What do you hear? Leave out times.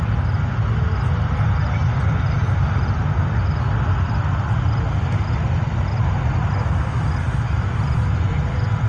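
Steady distant rumble of aircraft engines as planes taxi on the airfield.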